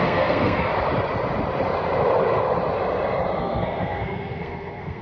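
Class 156 diesel multiple unit running over a level crossing and away, its rumble fading steadily into the distance. A brief click comes near the end.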